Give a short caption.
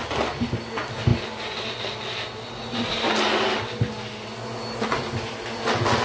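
Bissell upright vacuum cleaner running on carpet, its motor humming steadily while it sucks up plastic bottle caps and fake coins, which rattle and clatter irregularly through the machine.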